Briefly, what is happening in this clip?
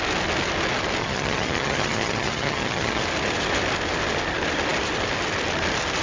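Yamaha RXZ single-cylinder two-stroke motorcycle running at a steady cruise, heard from the rider's position with wind rushing over the microphone.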